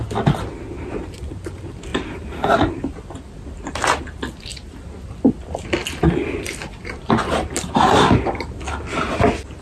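A person quietly chewing and biting food, with short mouth clicks and smacks coming irregularly.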